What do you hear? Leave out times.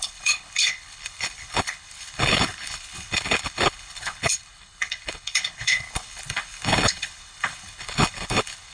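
Irregular metallic clicks, taps and clinks of hand tools against the NSU Special Max 250 engine's casing and loose parts during disassembly, some with a short ringing tone.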